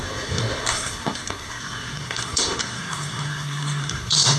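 Hard plastic treat-dispensing toy being nudged around by a small dog: a few light clicks and rattles, then a louder clatter of rattling near the end.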